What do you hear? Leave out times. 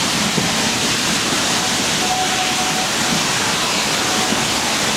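Several steam locomotives working hard at the head of a train: a loud, steady mix of exhaust and hissing steam, heard from a carriage window along with the rush of the moving train.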